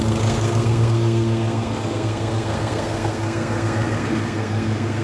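Toro petrol walk-behind rotary mower running steadily while it cuts grass, a constant engine hum that eases a little after about two seconds.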